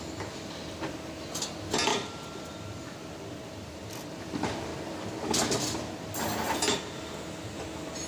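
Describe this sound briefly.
2D CNC wire bending machine running: a steady electric hum from its drive, broken by short metallic clatters and scrapes as the steel wire is fed through the straightening rollers and bent.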